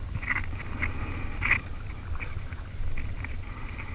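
Kayak paddle blades dipping into and pulling through the water: a run of short splashes and drips every half second or so, over a steady low rumble.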